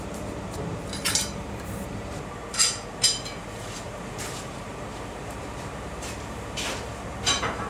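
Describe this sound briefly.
Steel bar stock and hand tools clinking and clanking as they are picked up and set down, a scattered series of sharp metallic clinks.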